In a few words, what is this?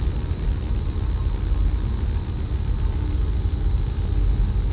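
noise drone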